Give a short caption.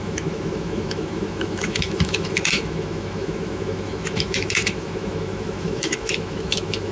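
Snap-off utility knife blade cutting into a bar of dry soap: crisp crunches and cracks in irregular clusters as small cubes break away, over a faint steady hum.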